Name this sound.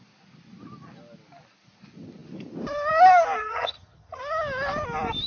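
dog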